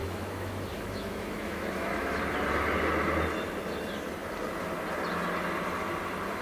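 A motor vehicle passes: a low engine hum and a swell of traffic noise, loudest about two and a half to three and a half seconds in, then easing off. Scattered short bird chirps sound over it.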